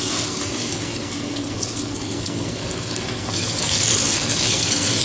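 Masala-coated fish pieces sizzling as they deep-fry in hot ghee in a wok, the sizzle growing louder about three and a half seconds in as another piece is laid into the fat. A low steady hum runs underneath.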